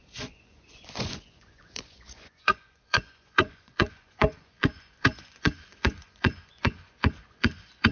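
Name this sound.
axe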